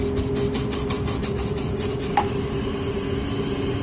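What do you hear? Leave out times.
Panasonic inverter air conditioner's outdoor unit, switched on in cool mode.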